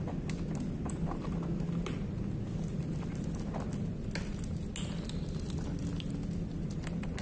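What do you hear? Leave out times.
Two kittens crunching dry kibble from a plastic bowl: irregular small crunches and clicks, with a few louder knocks, over a steady low hum.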